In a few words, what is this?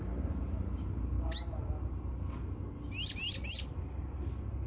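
goldfinch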